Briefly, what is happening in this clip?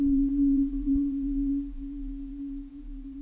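Marimba holding a single middle-register note as a soft roll with yarn mallets.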